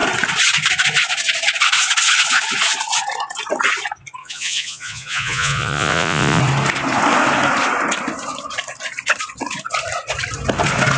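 Water splashing and pouring as a pink plastic dipper scoops and rinses water in a tire-testing dunk tank that is being emptied and cleaned, with a brief lull about three and a half seconds in.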